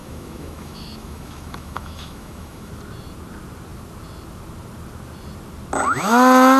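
Short high beeps about once a second. About five and a half seconds in, the model plane's electric motor and propeller spin up with a rising whine that settles into a loud, steady high-pitched drone.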